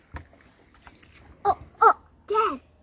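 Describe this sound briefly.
A child's voice.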